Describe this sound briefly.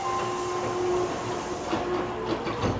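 Hankyu 8300 series commuter train at a station stop: a steady equipment hum.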